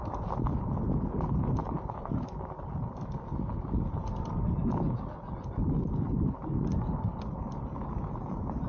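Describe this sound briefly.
Bicycle tyres rolling over a gravel road, with loose stones crunching and clicking under the wheels. A low rumble of wind on the helmet microphone runs underneath.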